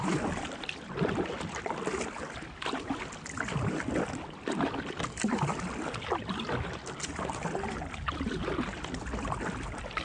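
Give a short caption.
Kayak paddle strokes in calm river water: irregular small splashes and drips with a steady watery hiss as the boat moves along.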